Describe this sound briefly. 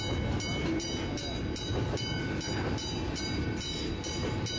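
Freight train rolling steadily through a level crossing, its wagons rumbling and clattering over the track, while the crossing's warning bell rings on in rapid, even strokes.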